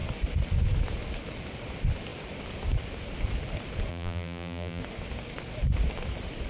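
Steady rain falling, an even hiss, with a few short, soft low thuds; the loudest thud comes about six seconds in.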